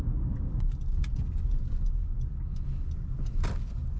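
Cabin noise of a K24-engined Honda CR-V driving at low speed: a steady low engine and road rumble, with scattered light clicks and a brief rattle near the end.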